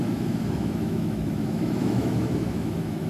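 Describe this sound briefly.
Pickup truck engine revved hard and held at high revs.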